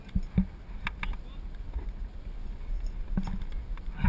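Sporadic clicks and scrapes of a climber's hands and shoes moving on rock, picked up close by a helmet-mounted GoPro, with a short, louder burst of breath and voice near the end.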